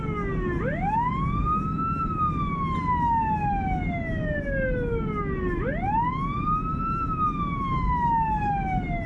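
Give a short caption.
Ambulance siren on its wail setting.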